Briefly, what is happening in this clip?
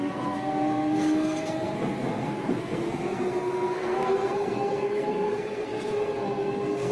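A JR Kyushu 305 series electric train heard from inside a motor car while running. The traction motors and inverter whine in several tones that slowly glide in pitch as the speed changes, over a steady rumble of wheels on track.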